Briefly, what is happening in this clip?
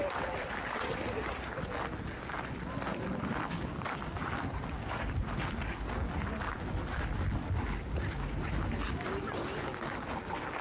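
Outdoor ambience of people talking in the background over footsteps crunching on gravel.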